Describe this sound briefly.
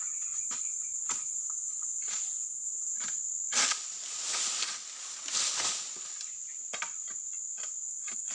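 Steady, high-pitched drone of insects in the plantation.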